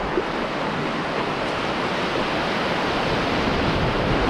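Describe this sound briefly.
Rushing whitewater of a river rapid, growing steadily louder as the boat runs into it, with heavy rain falling on the water. A few brief low knocks stand out.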